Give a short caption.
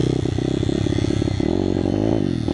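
Dirt bike engine running hard while ridden, its pitch repeatedly rising and falling as the throttle is opened and eased off.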